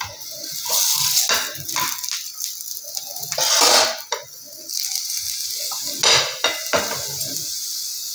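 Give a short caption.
Spinach paratha sizzling in a frying pan.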